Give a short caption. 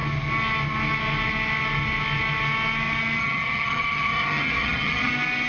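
Compact touring race car's engine heard from inside the car, running at a steady, nearly unchanging pitch at racing speed around an oval.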